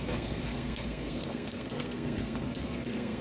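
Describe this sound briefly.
Eggs frying in hot oil in a wok: a steady sizzle with scattered small pops and crackles.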